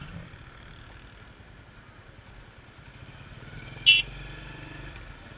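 Motorcycle engine running low and steady as the bike rolls slowly. About four seconds in, a brief sharp high-pitched sound cuts through once.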